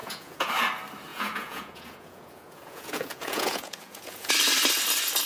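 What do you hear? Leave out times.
Steel plates and a slotted steel grate clinking against the steel drum of a washing-machine grill.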